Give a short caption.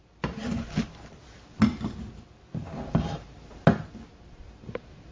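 Cleaver-style kitchen knife chopping firm raw produce into cubes on a wooden cutting board: separate knocks of the blade on the board, irregularly spaced with short pauses between groups.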